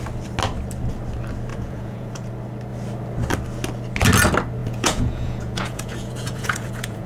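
2019-20 Panini Prizm basketball cards being handled and flipped through by hand: scattered light clicks and snaps, the loudest a short cluster about four and a half seconds in. A steady low electrical hum runs underneath.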